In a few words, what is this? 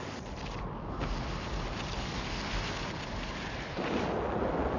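wind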